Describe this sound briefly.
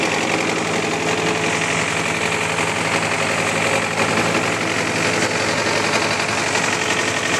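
Belarus 820 tractor's four-cylinder diesel engine running steadily at an even speed, heard close to the open engine bay.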